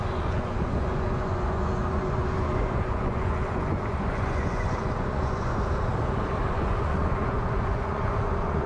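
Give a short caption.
Wind rushing over an action camera's microphone and road noise from an e-bike riding at speed.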